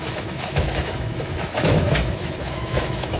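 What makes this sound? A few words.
taps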